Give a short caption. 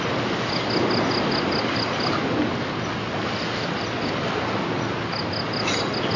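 Sea waves washing against a rocky shore with wind, a steady rushing noise.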